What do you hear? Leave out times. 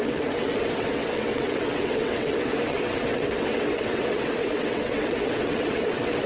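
Small stream's water running steadily.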